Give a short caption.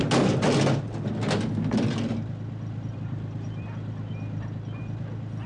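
Automatic fire from compact submachine guns in a film soundtrack.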